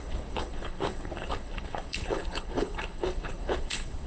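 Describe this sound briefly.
Close-miked chewing and biting of food, with many small wet mouth clicks.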